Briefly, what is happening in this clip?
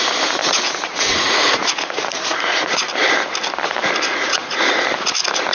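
Footsteps scuffing on a sandy dirt track at a steady walking pace, with light rustle from clothing and the handheld camera.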